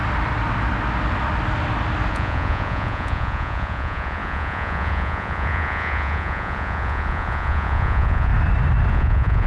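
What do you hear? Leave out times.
Airliner engines on the airfield.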